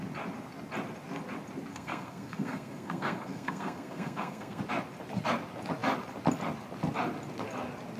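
Hoofbeats of a ridden horse moving fast over deep dirt arena footing, growing louder between about five and six and a half seconds in as the horse comes close.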